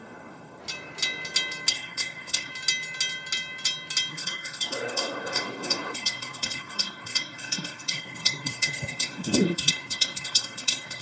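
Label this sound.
crossing bell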